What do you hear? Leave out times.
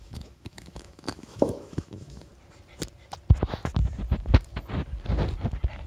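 Puppy playing with a rope toy on a wooden floor: scattered clicks and scrapes.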